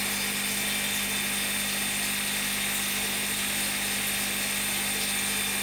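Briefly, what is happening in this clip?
Aquarium pump running with a steady low hum over a faint, even wash of water.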